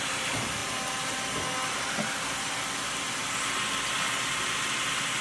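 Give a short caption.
Hardinge Conquest T-42 CNC turning center running through a machining cycle: a steady mechanical hiss and hum.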